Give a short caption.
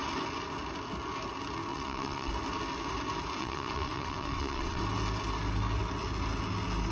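Hand-held propane torch burning steadily, its flame hissing as it heats a copper pipe fitting for soldering.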